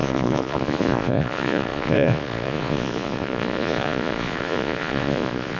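Skis sliding over packed snow and wind on the microphone while skiing downhill, a steady rushing noise that starts suddenly as the run begins.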